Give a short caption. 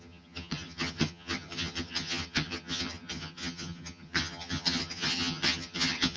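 Small hard plastic LEGO pieces clicking and rattling as the tower of a LEGO Super Mario set is handled and wobbled, an irregular run of quick clicks like typing.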